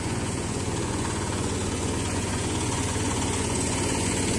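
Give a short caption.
Small engine of a concrete mixer running steadily at constant speed, with a fast, even low pulse.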